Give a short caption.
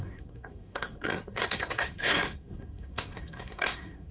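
Capri-Sun drink pouch crinkling and crackling as it is squeezed and sucked through its straw.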